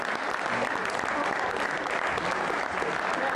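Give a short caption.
Theatre audience applauding steadily.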